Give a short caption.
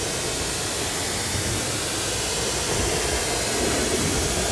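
A train running along the track, heard from inside the car: a steady rumble of wheels and carriage.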